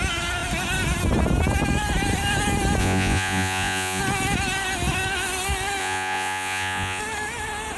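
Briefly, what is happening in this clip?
Nitro RC truck's small two-stroke glow engine running hard as it is driven, a high buzzing note that keeps rising and falling with the throttle.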